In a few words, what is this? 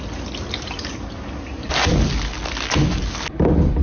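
clay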